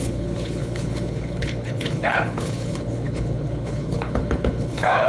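Paper and a book being handled on a cloth-covered table: soft rustles and a few light clicks and taps over a steady low room hum.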